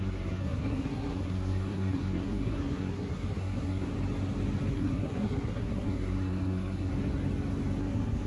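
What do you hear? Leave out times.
Fire department vehicles' engines running with a steady low hum, opening with a brief siren-like glide in pitch.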